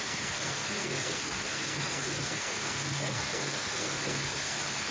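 Shuttle boat under way on a lake: a steady rush of wind and water with the low, even hum of the boat's motor beneath it.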